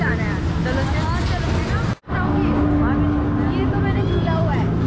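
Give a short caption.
Fairground crowd noise at night: many people talking and calling over a steady low mechanical hum from the rides and their machinery.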